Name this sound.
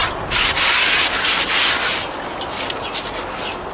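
scouring sponge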